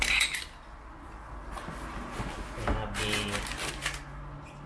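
Packing paper and cardboard rustling as hands handle a clutch disc and dig through a parts box, in three short spells.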